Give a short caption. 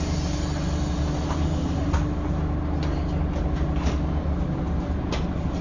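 Rear-mounted Scania DC9 five-cylinder diesel of a Scania N94UD double-decker bus, heard from the lower deck: idling steadily at a stop.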